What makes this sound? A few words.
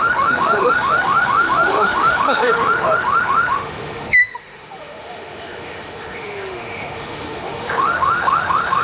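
car alarm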